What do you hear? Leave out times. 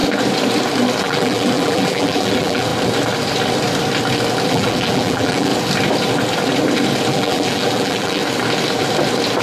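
Heavy rain pouring down steadily, a dense hiss with many small drop ticks and splashes.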